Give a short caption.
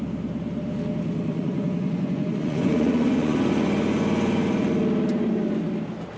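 A 1956 Ford pickup's V8, which the dealer has been told is an LS6, pulling under acceleration, heard from inside the cab.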